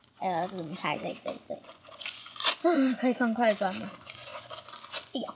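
Mostly a woman's voice talking, with the clear plastic bags of squishy bread toys crinkling as they are handled, loudest between her phrases a little past the middle.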